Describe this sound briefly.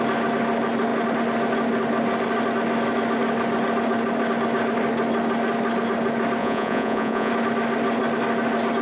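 Milling machine running with a loud, steady hum as its face mill decks the top of an overheated Cummins 4B block, taking the warp out of the deck.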